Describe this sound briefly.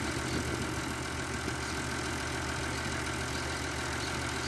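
Farm tractor engine idling steadily.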